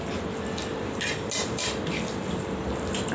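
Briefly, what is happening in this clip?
Two people eating rice and curry by hand from steel plates: scattered small clicks, ticks and clinks of fingers and food against the steel.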